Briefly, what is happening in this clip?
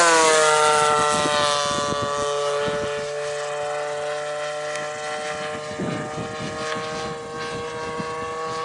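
RCGF 26cc single-cylinder two-stroke gasoline engine and propeller of a Seagull Models Yak-3U RC plane, running hard through aerobatics.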